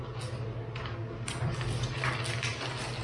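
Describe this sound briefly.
Clear plastic bag crinkling and rustling in many short crackles as a stack of comic magazines is worked down into it by hand, over a steady low hum.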